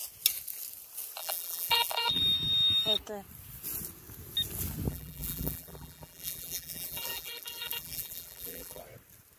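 Metal detector signalling a target: a quick run of beeps about one and a half seconds in, running into a steady high tone for about a second, then another quick run of beeps near the end. Rough rumbling handling noise from the digging fills the middle.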